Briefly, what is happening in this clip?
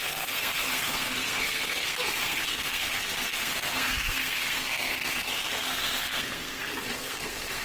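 Marinated mutton chops sizzling steadily as they fry in hot oil in a kadhai.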